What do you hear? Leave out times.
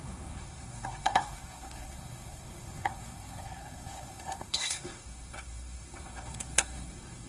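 Small metal hand tools clinking and tapping against a turret board: tweezers and a soldering iron tip knocking on the metal turrets and component leads. A handful of scattered light clicks over a low steady hum.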